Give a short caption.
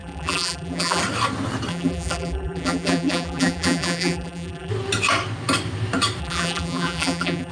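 Steel spoon stirring thick masala in a metal pressure cooker, scraping and clinking against the pot in quick, irregular strokes.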